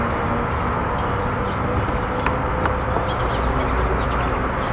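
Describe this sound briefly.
Outdoor backyard ambience: a steady low background hum.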